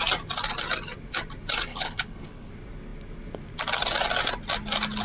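A 3x3 speedcube being turned very fast during a solve: rapid plastic clicking in dense runs. About two seconds in it goes quiet for over a second, the solver's pause before the E-perm, then a last fast run of turning ends with a sharp click.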